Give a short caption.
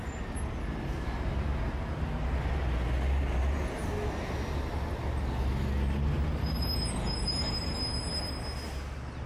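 Roadside street noise.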